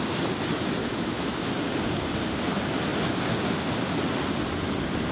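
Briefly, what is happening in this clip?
Ocean surf breaking and washing over a rocky shore as a steady rush.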